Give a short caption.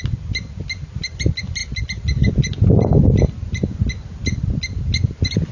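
A bird calling.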